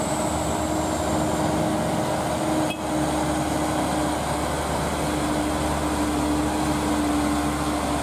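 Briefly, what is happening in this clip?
Diesel engine of a loaded Mitsubishi Fuso Canter dump truck pulling hard uphill, a steady drone with a low rumble as it passes.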